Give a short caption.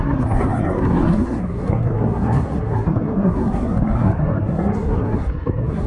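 Wind buffeting an action camera's microphone on a moving mountain bike, with the tyres rumbling over a rocky dirt trail and frequent knocks and rattles from the bike over the stones.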